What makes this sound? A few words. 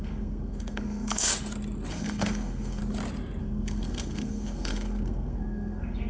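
handling noise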